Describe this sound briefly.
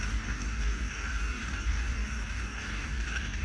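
Car driving along a road, heard from inside the cabin: a steady low rumble of engine and tyre noise that swells and eases a little with speed.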